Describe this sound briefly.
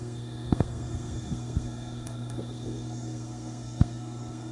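A 2.1 GHz RF power amplifier feeding a plasma torch discharge at a connector tip: a steady low hum with scattered faint sharp clicks.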